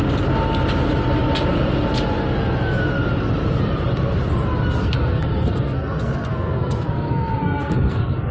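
A boat's engine running steadily, heard from its deck, with wind and water noise and faint whining tones that glide slowly down in pitch through the middle.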